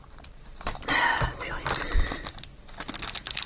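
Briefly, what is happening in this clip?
Thin clear plastic packaging bag being pulled open and crinkled by hand.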